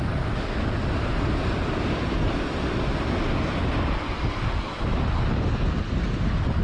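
Wind buffeting the microphone over surf washing across a rocky shore ledge, a steady rushing noise with a heavy low rumble.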